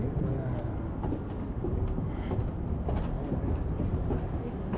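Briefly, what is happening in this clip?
Steady low rumble with scattered knocks and clanks.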